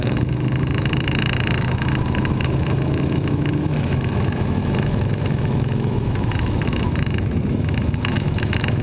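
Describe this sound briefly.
Motorcycle engine running steadily under way, heard from a camera mounted on the bike, with wind noise over the microphone.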